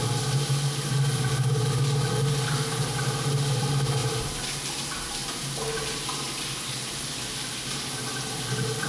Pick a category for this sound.
Sound effects > Objects / House appliances